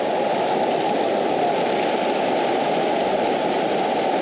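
Steady rush of a fast, rocky river running through white-water rapids.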